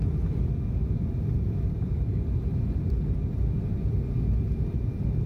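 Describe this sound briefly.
Jet airliner cabin noise over the wing of an Embraer E190.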